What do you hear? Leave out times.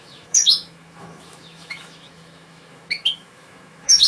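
Domestic canary singing: five short, separate chirps.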